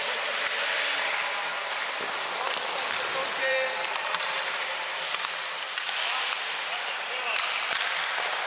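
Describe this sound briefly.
Indoor ice rink sounds: skates scraping and hissing on the ice, with sharp clacks of hockey sticks and pucks. Voices call out in the background.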